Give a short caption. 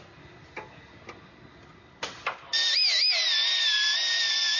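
A cut-off wheel tool whining at high speed as it cuts through the steel quarter panel, its pitch dipping and recovering as the cut loads it. Before it there are a few sharp clicks.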